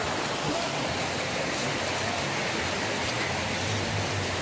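Steady rush of flowing water from a stream or river, an even hiss with no change in level.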